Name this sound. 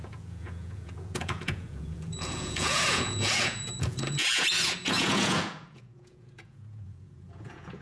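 cordless drill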